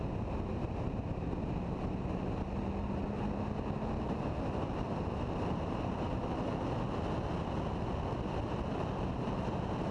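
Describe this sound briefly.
Steady wind rush over a hood-mounted camera on a C6 Corvette at track speed.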